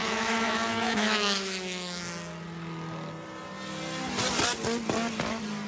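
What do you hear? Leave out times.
A field of dirt-track race cars running on the oval, their engines revving up and down.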